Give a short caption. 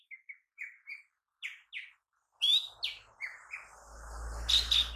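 Lesser green leafbird (cucak ijo mini) singing vigorously: short, rapid phrases of varied high chirps and whistles, separated by brief pauses, as it runs through its repertoire.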